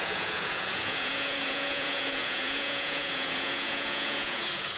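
Electric food processor running steadily, its blade chopping a coarse, raw kibbeh mixture of chickpeas, bulgur and grated pumpkin; the motor stops near the end once the mix is minced through.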